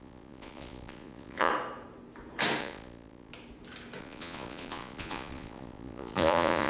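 A few sharp metal knocks and clanks as the lathe's tool post and carriage are repositioned, the loudest about one and a half and two and a half seconds in. About six seconds in, the metal lathe is switched on and runs with a loud, steady whir.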